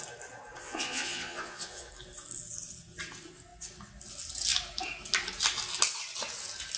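Clear plastic lid being worked and pulled off the top of a paper drink cup: crinkling plastic with many scattered clicks and crackles.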